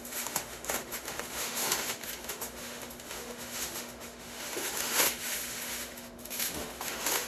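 Tissue-paper stuffing rustling and crinkling as it is handled and pulled out of a small leather bag, with louder rustles about one and a half and four and a half seconds in. A faint steady hum lies underneath.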